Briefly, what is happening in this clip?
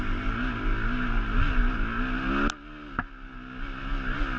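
Trail motorcycle engine heard from on the bike while riding a rough forest track, its note rising and falling with the throttle, with knocks and rattles from the bumpy ground.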